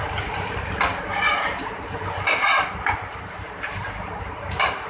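Metal spatula scraping and clinking against a shallow frying pan (tawa) as shallow-fried cutlets are lifted out of the oil: a few separate scrapes and clinks, the loudest about two and a half seconds in.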